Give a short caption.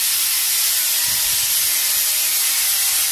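Small handheld high-speed grinder trimming the rough edge of a fiberglass helmet shell.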